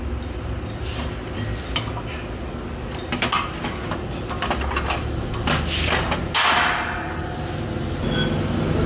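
Twisted wrought-iron basket pieces clinking and clanking against a steel workbench as they are handled and set down, about a dozen irregular metal knocks, the loudest a little past halfway with a brief ring. A low steady hum runs underneath.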